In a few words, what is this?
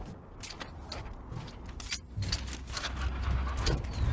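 plastic bag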